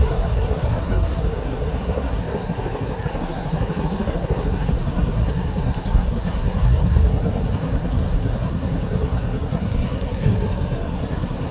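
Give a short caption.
Honda CBR500R's parallel-twin engine running at low speed in town traffic, heard from on the bike. It runs steadily.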